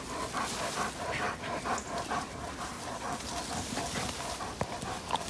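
A dog panting faintly in a quick, even rhythm, about four breaths a second.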